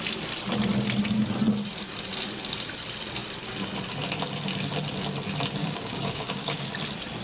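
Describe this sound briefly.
Kitchen faucet running, a steady stream of water splashing into the sink. A low steady hum comes and goes underneath.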